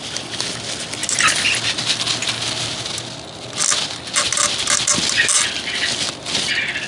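Hands working a plastic-sleeved ignition coil lead into place on a small engine: rustling and scraping of the sleeve against the metal, with a run of sharp clicks near the middle.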